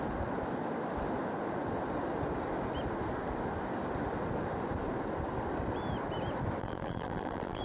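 Steady surf and wind noise on a shelly beach, with a few short, high, arched bird calls about two and a half seconds in and a quick series of them near the end.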